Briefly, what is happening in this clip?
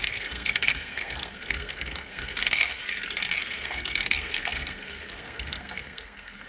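Marbles rolling and clattering along a toy marble run's plastic and wooden track.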